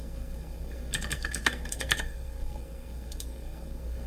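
Computer keyboard typing: a quick run of about ten keystrokes from about a second in, entering a number, with a few single clicks before and after.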